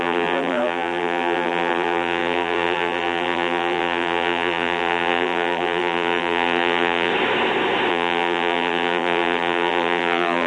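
Propane torch flame burning with a steady, loud rushing hiss while it heats a cast aluminium compressor head and melts aluminium repair rod into it. The hiss cuts off sharply just before the end.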